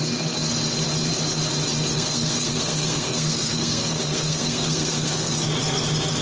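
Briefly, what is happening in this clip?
Nakamura-Tome SC-450LL CNC lathe turning a long metal shaft.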